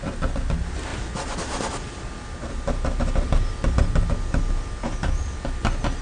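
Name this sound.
tapping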